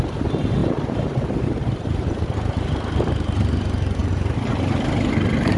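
Motor scooter engine running, a steady low rumble that grows slightly louder near the end.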